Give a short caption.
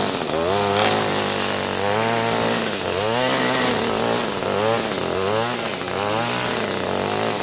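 String trimmer (weed eater) engine revving up and down over and over.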